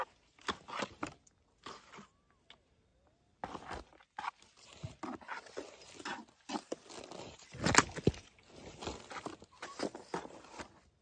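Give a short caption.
Irregular crunching and scraping on stony, gravelly ground, in short bursts with brief quiet gaps between them.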